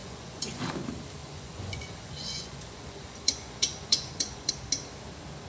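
A quick run of six sharp metallic clinks of steel kitchen utensils, about three a second and lasting about a second and a half, starting near the middle.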